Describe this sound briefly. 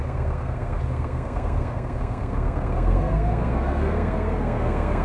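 GAZ-66 truck engine running as the truck drives through grass, growing louder as it comes closer.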